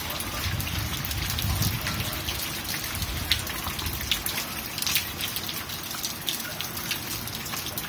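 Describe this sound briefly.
Steady rain falling, with many separate drop hits throughout.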